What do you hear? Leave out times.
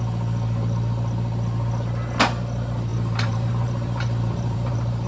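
Diesel engine of a JCB 3DX backhoe loader running while it digs and loads sand.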